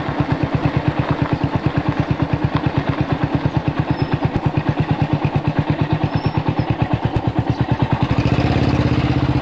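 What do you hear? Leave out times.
Motorcycle engine running steadily with an even pulsing beat.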